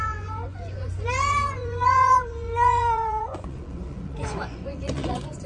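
A young child's high-pitched, drawn-out whining cries, three or four long wavering notes over about three seconds, ending about three and a half seconds in.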